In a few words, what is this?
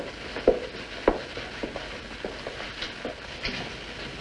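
footsteps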